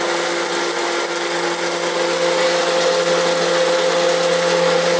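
Submersible sewage grinder pump running in its pit: a steady motor hum with several constant tones over the rush of churning water.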